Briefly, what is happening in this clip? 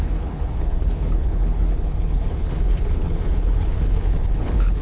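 Land Rover Defender 90's 2.2-litre four-cylinder turbodiesel and road noise at driving speed, a steady low drone heard from inside the cabin.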